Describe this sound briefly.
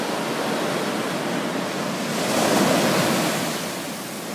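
Ocean surf washing steadily.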